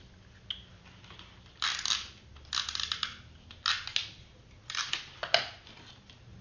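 A handheld tape runner drawn across cardstock in about five short crackling strokes between about one and a half and five and a half seconds in, with paper being handled and smoothed.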